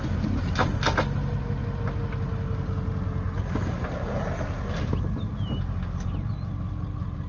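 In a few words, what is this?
tow truck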